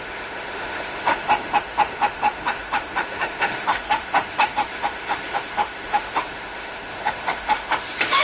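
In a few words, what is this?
chicken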